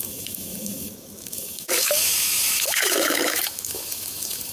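Outdoor tap running a thin stream of water onto a wire grill grate, with dripping. About two seconds in, a louder rush of water lasts nearly two seconds, then it settles back to a trickle.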